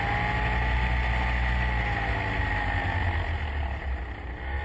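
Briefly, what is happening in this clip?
Motor vehicle engine running under way, easing off and picking up again several times so that its pitch drops and rises, with a steady high whine over it.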